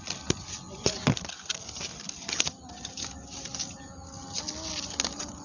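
Leaves and twigs rustling and snapping as branches are pushed aside, in quick crackles that are thickest in the first half. Under it runs a steady high-pitched insect drone.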